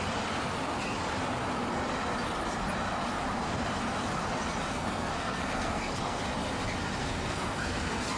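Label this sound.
freight train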